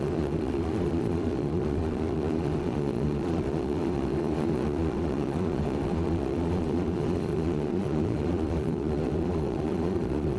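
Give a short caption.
Steady cabin drone of a De Havilland Canada Dash 8-400 taxiing on its two Pratt & Whitney PW150A turboprops, heard from inside the cabin. Several steady low propeller tones sit under an even rushing hum, with no change in power.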